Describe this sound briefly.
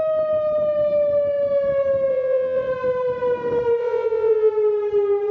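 Warning siren wailing.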